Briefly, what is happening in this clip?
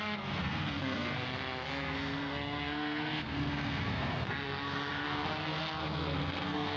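Several mini stock race cars' engines running on a dirt oval, pitch rising and falling as they rev and pass.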